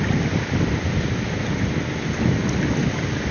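Wind rumbling on the microphone over water sloshing and splashing around a person wading waist-deep as he hauls in a cast net, with a few small drips and splashes.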